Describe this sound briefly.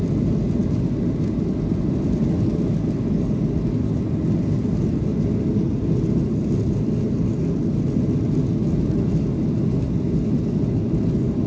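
Cabin sound of a Boeing 737-800 during its takeoff roll and liftoff: the CFM56-7B engines at takeoff thrust give a loud, steady, deep rumble, with a faint steady whine above it.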